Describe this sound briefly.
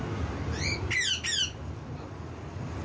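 Cockatiels calling.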